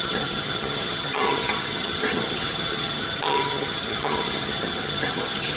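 Risotto rice simmering in white wine with a steady hiss while a wooden spoon stirs it in an enamelled cast-iron casserole; the spoon knocks against the pot twice, about two seconds apart, each knock ringing briefly, with a few lighter taps later.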